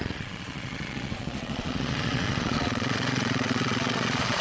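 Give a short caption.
Enduro dirt bike engines revving up and down as the bikes push through deep mud, the engine note rising and falling with the throttle.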